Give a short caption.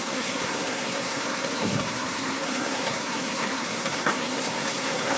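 Cabbage and carrots sizzling as they sauté in a wide pan, stirred and turned with a wooden spoon, with a few short clicks of the spoon against the pan. A low steady hum runs beneath the sizzle.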